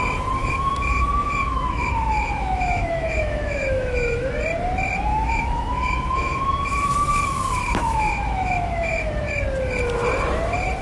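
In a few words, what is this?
cricket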